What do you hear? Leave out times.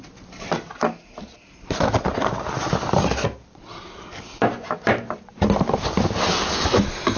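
Cardboard packaging being handled: an inner cardboard insert sliding and scraping against the carton, with rustling and a few light knocks, in several spells with short pauses.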